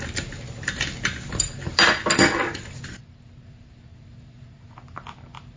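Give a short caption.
Metal clinks and clatter of a ratchet, socket and bolts being handled at a snowmobile engine's crankcase: a run of sharp clicks.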